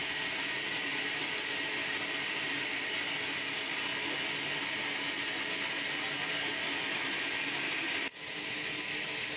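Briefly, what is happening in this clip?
Trolley band sawmill running.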